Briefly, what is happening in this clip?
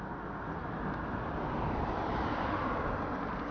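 A car passes.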